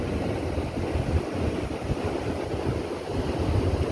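Wind buffeting the microphone in a low, irregular rumble, with sea water washing in the background.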